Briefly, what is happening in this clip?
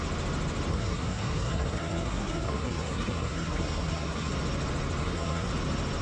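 Helicopter in flight: steady, unchanging engine and rotor noise, a low drone with a thin high whine above it.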